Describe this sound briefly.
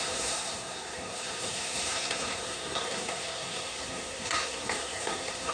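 Wooden spatula stirring and scraping onions, tomatoes, green chillies and fresh mint and coriander leaves frying in oil in an aluminium pressure cooker. A steady sizzle, with irregular sharp knocks as the spatula hits the pot.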